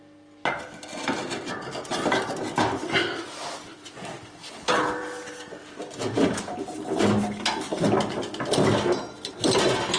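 A steel bar clanking and scraping against the mower deck's metal pulley support and tensioner pulley as it is levered against the tensioner spring to slacken the deck belt. The irregular metal knocks and scrapes begin about half a second in.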